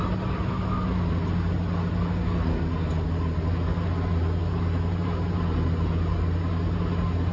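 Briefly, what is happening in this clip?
John Deere 7610 tractor's six-cylinder diesel running steadily under load while pulling a Hesston 7433 baler, heard from inside the cab.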